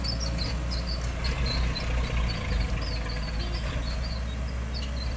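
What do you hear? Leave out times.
Diesel engine of a loaded Hino dump truck running hard under load as it pulls away along a dirt track.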